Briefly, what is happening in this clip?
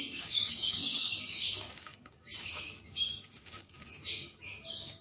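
Loose fiberfill stuffing being pushed and packed by hand into a fabric pillow cover: bursts of rustling and crunching.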